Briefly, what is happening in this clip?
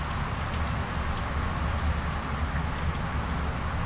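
Steady background hiss over a low hum, even and unbroken throughout.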